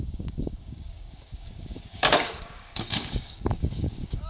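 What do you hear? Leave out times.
A bicycle crashing onto pavement.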